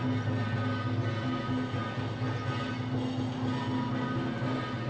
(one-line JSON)
{"title": "大仁街, Tamsui District - Traditional festival", "date": "2015-05-09 06:32:00", "description": "Traditional festival parade, Firecrackers\nZoom H2n MS+XY", "latitude": "25.18", "longitude": "121.44", "altitude": "45", "timezone": "Asia/Taipei"}